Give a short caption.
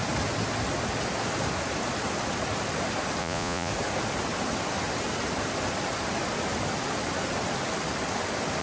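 Steady rush of a mountain creek tumbling over a boulder bed.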